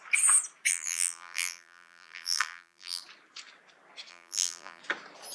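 Long-tailed macaque giving a series of short, high-pitched squeaks and squeals. They come in a quick run over the first two seconds, then more sparsely.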